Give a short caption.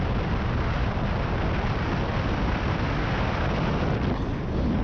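Wind rushing and buffeting over the microphone on a cruiser motorcycle riding at road speed, with engine and road noise mixed in underneath. The rush eases briefly a few times.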